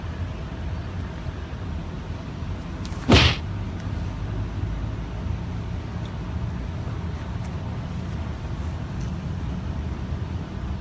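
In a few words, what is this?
ambient rumble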